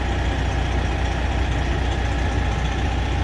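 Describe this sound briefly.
Freightliner Coronado glider semi truck's diesel engine idling steadily.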